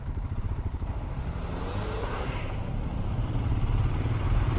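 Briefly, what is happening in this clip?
Royal Enfield Scram 411's single-cylinder engine running as the motorcycle rides on through slow traffic.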